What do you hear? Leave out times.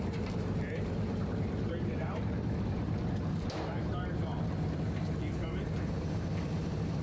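1963 Chevrolet Impala's engine idling steadily as the car creeps slowly forward.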